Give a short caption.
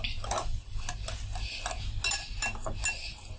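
Wire whisk beating besan (gram-flour) batter in a steel bowl, its wires clicking and scraping against the bowl at a quick, uneven rhythm as lemon juice is mixed in for dhokla.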